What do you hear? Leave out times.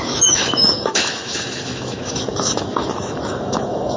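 Scattered sharp knocks of tennis balls being hit and bouncing on hard courts, irregularly spaced.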